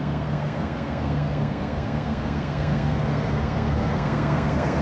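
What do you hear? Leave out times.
V/Line VLocity diesel multiple unit pulling slowly into the platform, its diesel engines running with a steady low drone.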